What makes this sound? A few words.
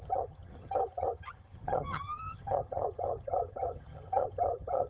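dog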